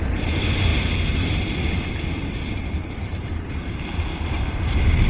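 Airflow buffeting the camera microphone of a paraglider in flight: a steady low wind rumble with a high hiss over it, growing louder near the end.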